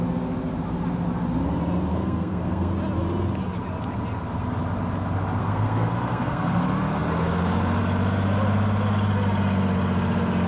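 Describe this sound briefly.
Antique fire engines driving slowly past one after another, their engines running with the pitch sliding up and down as they pull away and change gear.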